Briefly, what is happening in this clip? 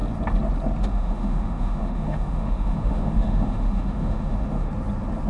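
Car engine and tyre noise heard from inside the cabin while driving steadily, a low drone with a faint wavering engine note.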